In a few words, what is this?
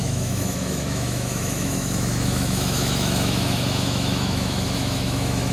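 lawn mower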